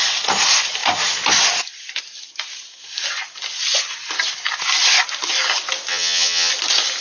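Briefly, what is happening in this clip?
Wet slaps, scrapes and small clicks of bare hands mixing and spreading cement mortar, dense after a quieter start.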